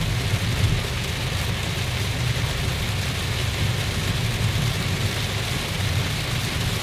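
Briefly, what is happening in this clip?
Heavy rain falling on a car's roof and windscreen, heard from inside the moving car over a steady low road rumble.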